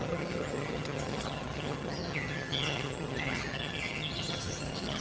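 Small birds chirping in many quick, high notes, some falling in pitch, over a steady low background hum.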